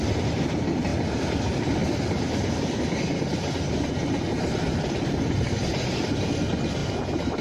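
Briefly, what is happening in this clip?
Container freight train passing close by.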